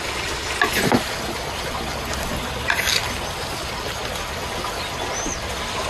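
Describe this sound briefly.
Steady trickle of a stream under a scatter of sharp wooden knocks and taps.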